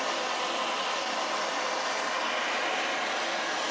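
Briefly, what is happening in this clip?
MAPP gas hand torch burning with a steady hiss, its flame played over a cast-iron engine block.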